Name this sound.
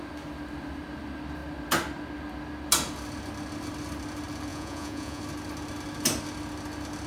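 milk jug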